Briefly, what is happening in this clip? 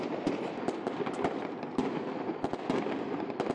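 Many fireworks and firecrackers going off at once across the city: an unbroken din of distant bangs.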